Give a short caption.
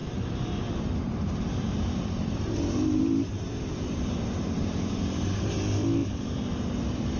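Supermoto motorcycle engine heard on board, its revs climbing and dropping back again and again as the rider works through the gears and bends, over a steady rush of wind noise.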